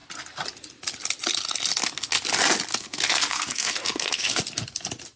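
Foil wrapper of an Upper Deck Series One hockey card pack crinkling and tearing as it is taken from the box and ripped open by hand. The crackling starts about a second in, is busiest in the middle and dies down near the end.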